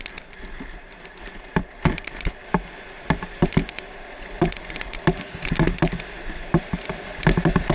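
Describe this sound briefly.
Downhill mountain bike ridden fast over rough ground, heard from a helmet camera.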